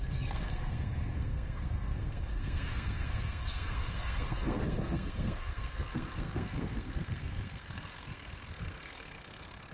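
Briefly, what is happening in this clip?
Wind buffeting the microphone while riding: a heavy, steady rumble with scattered knocks and rattles.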